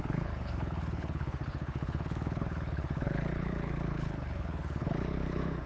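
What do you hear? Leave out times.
KTM 390 Adventure's single-cylinder engine running under load.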